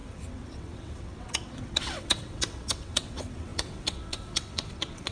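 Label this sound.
clothing handling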